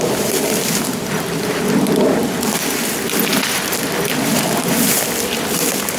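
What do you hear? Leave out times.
Rustling and handling of a camping hammock and its cords, with scattered clicks.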